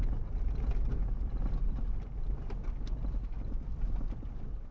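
A car driving over a rough stony dirt track, heard from inside the cabin: a heavy low rumble of tyres and body over the rocks, with scattered small clicks and rattles. It eases a little about two seconds in.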